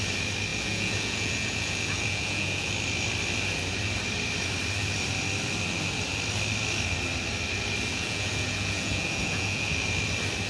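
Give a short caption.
Steady low mechanical hum with a constant high-pitched whine over an even background noise, unchanging throughout, with no distinct events.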